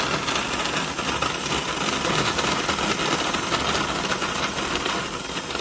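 Motor-driven coffee mill of a homemade coffee machine grinding coffee beans: a steady whirring noise with a dense, fast crackle of beans being crushed.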